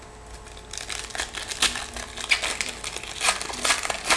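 Foil wrapper of a trading-card pack crinkling and tearing as it is pulled open by hand, a run of dry crackles starting about half a second in.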